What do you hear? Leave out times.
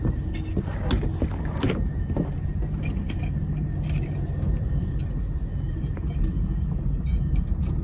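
Electric trolley line car rolling along the track, drawing its power from the overhead trolley wire through a wheel collector.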